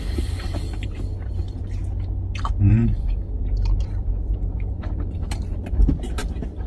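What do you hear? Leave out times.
A man chewing a whole fried egg with ketchup, taken in one bite, with wet mouth sounds and scattered small clicks.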